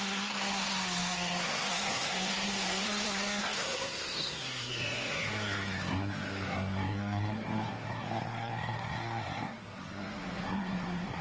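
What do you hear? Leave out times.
Turbocharged diesel pulling tractor making a full-throttle pull.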